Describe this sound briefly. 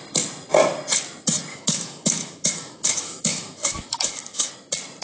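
Wooden pestle pounding chopped onion and garlic in a terracotta bowl.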